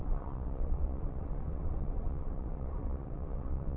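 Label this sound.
car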